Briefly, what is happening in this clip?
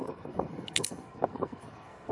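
Shallow seawater sloshing and splashing over sand, with wind on the microphone; many small irregular splashes and clicks throughout.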